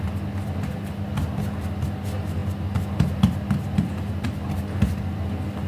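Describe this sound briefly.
Hands patting, dimpling and folding soft sourdough bread dough on a floured countertop.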